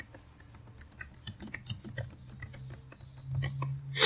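Typing on a computer keyboard: a quick, irregular run of light key clicks as a short line of text is typed, over a faint steady low hum.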